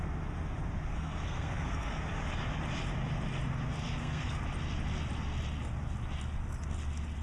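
A steady low engine drone, with a horse's hoofbeats on arena dirt coming through in the middle as the horse lopes close by.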